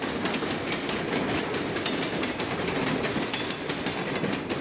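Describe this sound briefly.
Empty coal cars of a freight train rolling past: a steady rumble with rapid clicking of the wheels over the rail joints.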